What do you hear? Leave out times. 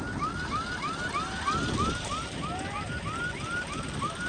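Harvest machinery engine running steadily in the field.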